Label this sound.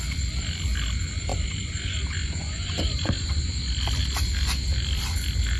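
frog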